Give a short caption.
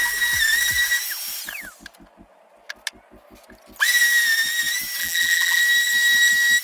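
Electric random orbital sander running with a steady high whine as it sands an epoxy-and-wood board.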